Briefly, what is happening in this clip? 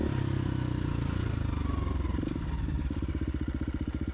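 KTM 350 EXC-F single-cylinder four-stroke dirt bike engine, running under changing throttle while riding.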